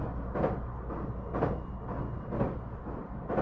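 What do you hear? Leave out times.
A JR 223-5000 series electric train running at speed, heard from inside the car.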